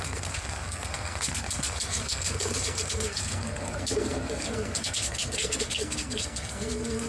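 Racing pigeons cooing: a run of short coos, each rising and falling in pitch, repeating through the second half.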